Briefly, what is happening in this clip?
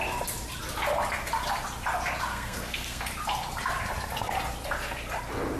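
Legs wading through knee-deep water in a flooded mine tunnel: irregular splashing and sloshing with each step.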